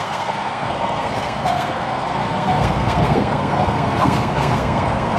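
Freight train of tank wagons rolling past: a steady rumble of steel wheels on the rails, with scattered clicks.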